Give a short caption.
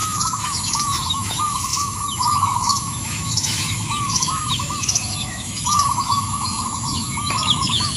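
Birds calling in the trees.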